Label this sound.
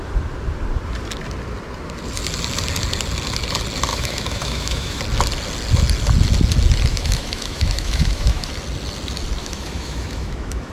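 wind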